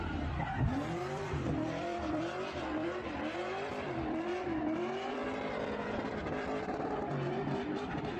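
Drift car engine revving up and down, its pitch rising and falling about twice a second for a few seconds, over the steady hiss and squeal of tyres spinning and skidding in a burnout.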